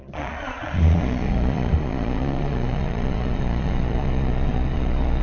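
1992 Honda Civic's four-cylinder engine being started, heard from inside the cabin. After a short burst of cranking it catches about half a second in with a quick rise in revs, then settles into a steady idle.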